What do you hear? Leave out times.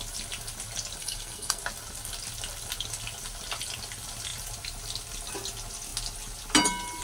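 Potato-stuffed wheat-dough rolls deep-frying in hot oil in a kadhai: a steady sizzle with fine crackling throughout.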